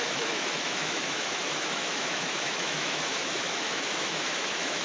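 River water rushing steadily over stones, a constant even noise.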